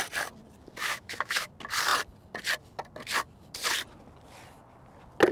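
Magnesium trowel scraping over the wet surface of a fresh concrete pad, first in quick back-and-forth strokes, then in slower separate sweeps. A sharp knock sounds near the end.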